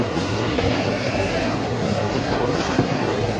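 Steady background rumble of a large indoor shopping-mall hall, with faint distant voices in it.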